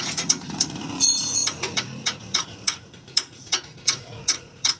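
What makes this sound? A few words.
ratchet wrench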